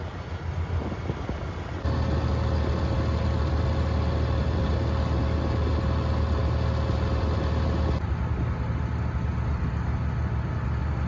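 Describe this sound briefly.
Old farm tractor's engine running steadily at road speed, heard from the driver's seat: a loud, even low hum.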